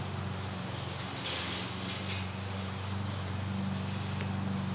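A steady low hum underlies everything. Faint crackling of painter's tape being handled on a foam model fuselage comes in about a second in and lasts about a second.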